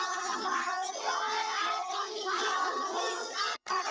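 A group of children reciting their lessons aloud all at once, many voices overlapping in a continuous chanting babble. The sound cuts out completely for a moment near the end.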